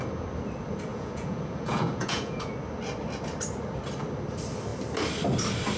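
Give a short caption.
Sharp clicks and knocks, about a dozen, inside a stopped train's driver cab, over a steady electrical hum with a faint high whine.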